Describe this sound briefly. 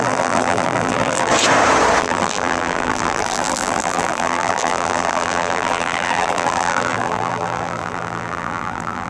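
Road traffic going by.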